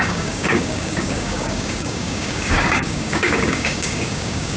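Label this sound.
clicks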